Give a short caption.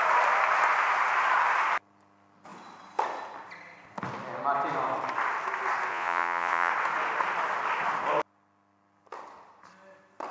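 Indoor tennis crowd cheering and clapping in two long bursts, each cut off suddenly.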